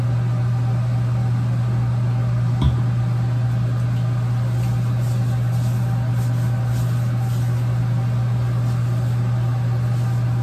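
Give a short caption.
A steady low mechanical hum, like a running motor or fan.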